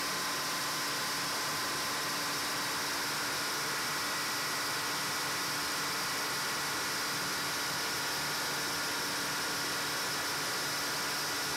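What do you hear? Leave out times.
Twin Detroit Diesel 6-71 two-stroke inline-six diesels, coupled through a common gearbox to a generator, running together loud and steady. The engine note holds even with no hunting: the two governors are not fighting each other.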